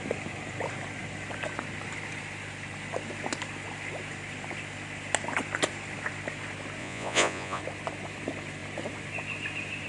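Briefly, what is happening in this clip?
Koi crowding at the pond surface, splashing and slurping with their mouths: irregular small splashes and sucking pops, bunched in a few spells, over a steady low hum.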